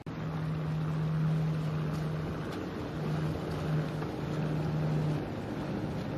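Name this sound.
engine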